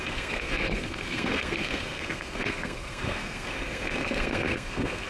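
Boots stepping over dry grass and earth: uneven crunching footsteps with crackling of dry stalks, the sharpest step about half a second in.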